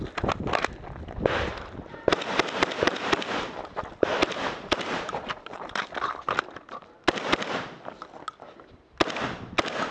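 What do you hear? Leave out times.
Rapid fire from an AK-pattern, magazine-fed semi-automatic shotgun, shot after shot in quick strings with short pauses between them.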